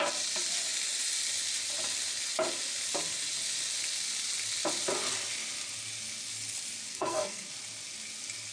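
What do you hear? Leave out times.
Shrimp, peppers and onions sizzling steadily on a Blackstone E Series electric indoor griddle.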